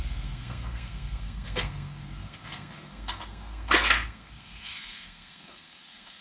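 A bicycle wheel with its tyre being handled and turned: low rubbing and scuffing, a couple of light clicks, and one sharp knock about three and a half seconds in.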